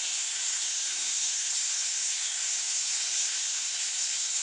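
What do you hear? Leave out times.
Angle grinder fitted with a 12-inch chainsaw bar attachment running steadily under load, its chain cutting through a small log, with a steady high-pitched whine.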